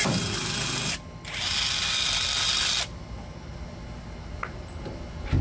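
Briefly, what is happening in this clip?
Cordless battery pop-rivet tool setting two rivets into a Lexan window.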